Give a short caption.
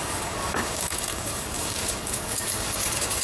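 Close rustling and crackling of dry leaves, grassy stems and crumbly dry potting soil as a rooted plant clump is worked loose and pulled from a pot by hand, with scattered snaps and scrapes.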